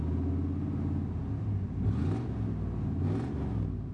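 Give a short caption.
1991 Chevrolet Silverado's 5.7-litre V8 running at idle.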